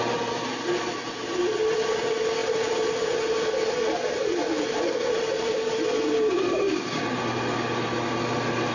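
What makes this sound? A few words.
bandsaw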